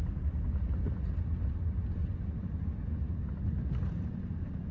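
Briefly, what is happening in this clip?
Airbus A380's four Rolls-Royce Trent 900 engines at takeoff thrust, with the landing gear rumbling over the runway during the takeoff roll, heard from inside the cabin over the wing.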